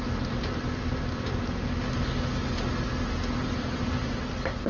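Pancake batter cooking in butter on a hot Blackstone flat-top griddle: a steady quiet sizzle with a low hum underneath. Two short clicks come near the end.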